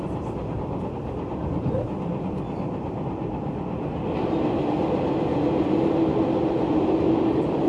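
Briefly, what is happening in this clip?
Steady rolling and running noise of a locomotive-hauled train, heard from inside a Taiwan Railway FPK10600 passenger coach running slowly.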